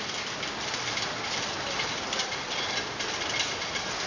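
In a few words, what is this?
rain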